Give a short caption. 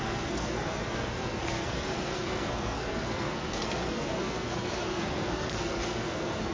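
A steady hum and hiss that holds unchanged throughout, with a constant low tone, the kind a machine running nearby makes, and a few faint high ticks scattered through it.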